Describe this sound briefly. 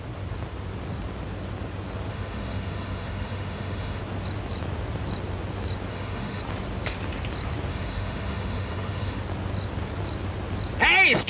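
Crickets chirring steadily in a film's night ambience, with a handful of sharp clicks or knocks.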